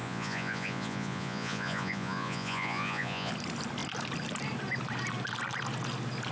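Young white ducks feeding from a metal pan: short peeps and soft quacks at irregular intervals, mixed with scattered clicks of bills dabbling in the pan.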